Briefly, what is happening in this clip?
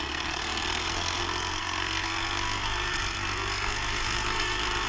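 Dirt bike engine heard from the rider's helmet camera while riding over dirt, its pitch rising and falling as the throttle changes.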